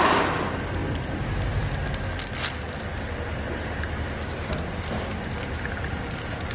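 An Italian greyhound chewing a treat: scattered small crunches and clicks. A car engine hums briefly at the very start.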